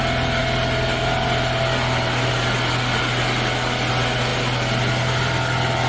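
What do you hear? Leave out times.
Van-mounted high-pressure sewer jetter's 40-horsepower twin-cylinder engine running steadily with a constant low hum, its exhaust fitted with a catalytic converter and an end muffler to cut noise and fumes.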